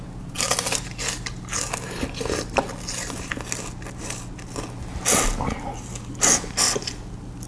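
Close-up biting and chewing of peeled sugarcane: crunchy, juicy bites in irregular bursts, with the loudest crunches about five and a half and six and a half seconds in. A steady low hum runs underneath.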